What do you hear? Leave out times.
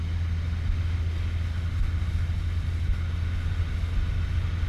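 Motorboat engine running steadily under way, a low drone.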